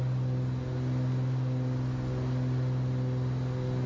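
Cessna 310's twin piston engines and propellers at climb power just after takeoff, a steady, even drone heard in the cockpit.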